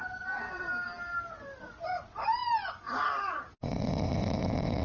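Young puppy howling: one long, slowly falling howl, then a couple of shorter rising-and-falling yowls. About four seconds in this gives way abruptly to a steady rushing noise.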